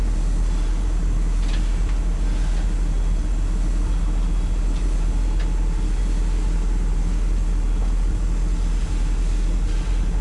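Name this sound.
drone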